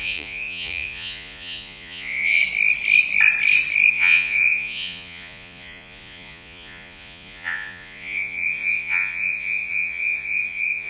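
Frogs calling faintly: a steady rhythmic croaking chorus of quick repeated pulses, with a short, fast, higher trill that recurs every few seconds.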